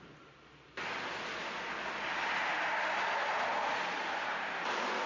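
Road traffic: a vehicle going by on a busy road, its noise coming in abruptly about a second in, swelling, and easing off near the end.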